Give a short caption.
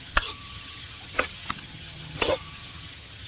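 Food stir-frying in hot oil in a steel wok: sizzling, with a metal spatula scraping and clinking against the pan.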